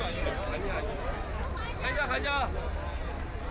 the Bund, Shanghai - Tourist places
Traffic Sound, Many tourists, Traveling by boat on the river, And from the sound of people talking, Binaural recording, Zoom H6+ Soundman OKM II